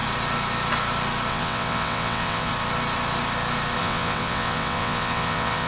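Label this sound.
air compressor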